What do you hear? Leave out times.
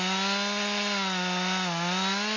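Husqvarna 562 XP chainsaw cutting into a tree trunk at high revs, its pitch dipping now and then as the chain bites under load.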